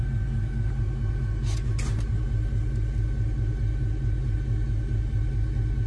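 Four car-audio subwoofers driven by Taramps Smart 8K amplifiers, wired to 2 ohms, playing a 20 Hz test tone at full power for a clamp reading: a loud, evenly pulsing low rumble. A faint steady high tone runs alongside, and two brief clicks come about one and a half seconds in.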